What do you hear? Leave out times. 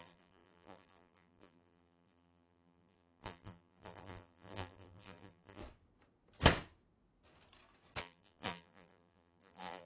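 Plastic clicks and knocks as a toner cartridge is set into an HP NeverStop Laser MFP 1200w printer and its top cover is pressed shut. The knocks come singly and in a quick cluster.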